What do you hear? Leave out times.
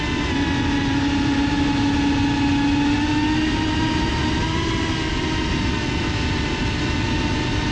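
FPV racing drone's brushless motors and propellers whining steadily as it flies, a stack of high tones that drift slightly up and down in pitch.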